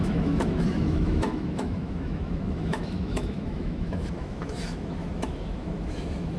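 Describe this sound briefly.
Heavy cleaver chopping cooked duck on a thick wooden chopping block: about a dozen sharp, irregularly spaced chops through meat and bone, over a steady low background hum.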